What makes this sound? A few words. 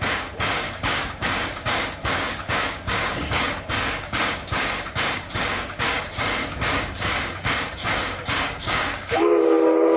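steam locomotive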